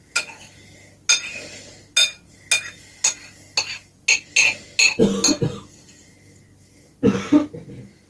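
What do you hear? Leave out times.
A metal utensil clinking and scraping against a glazed ceramic bowl while scooping couscous, in quick runs of sharp clicks.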